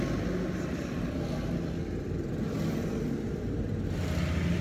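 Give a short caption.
Diesel tractor engines running as several tractors drive past in a column, a steady low engine hum with tyre and road noise.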